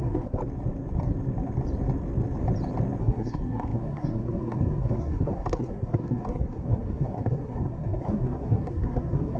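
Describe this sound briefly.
Steady rumble of wind on the microphone and rolling noise of a moving bicycle, with a faint steady hum and a few sharp clicks from bumps.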